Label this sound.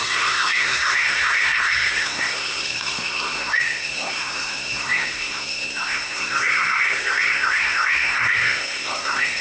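spatula stirring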